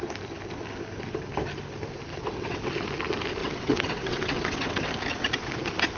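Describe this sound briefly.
Permobil F3 power wheelchair driving past on a dirt trail.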